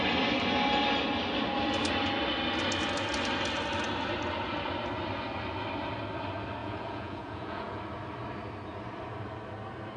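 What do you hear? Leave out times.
An aircraft passing over.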